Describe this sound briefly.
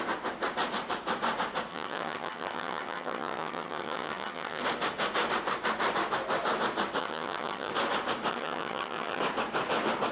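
WD Austerity 2-10-0 steam locomotive working hard as it approaches.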